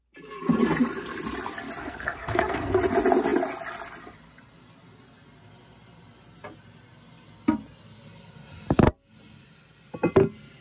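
American Standard Champion one-piece toilet flushing: a loud rush of water for about four seconds, then a quieter steady hiss as it refills. Several sharp knocks follow during the refill, the loudest near the middle.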